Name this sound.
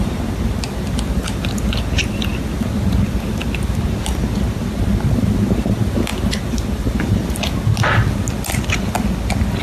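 fur handling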